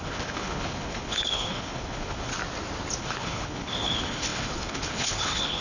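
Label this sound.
bird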